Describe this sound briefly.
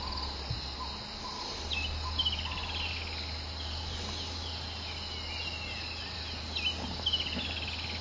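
Bush ambience.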